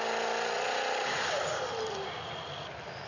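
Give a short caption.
Modified Ford Super Duty diesel pickup pulling a weight-transfer sled.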